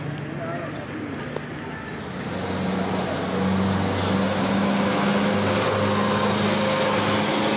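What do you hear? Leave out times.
A motor vehicle engine running close by at a steady pitch.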